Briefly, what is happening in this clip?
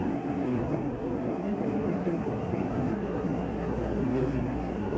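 Tram running on street track, heard from the driver's cab: a loud, steady rumble of wheels on the rails and running gear.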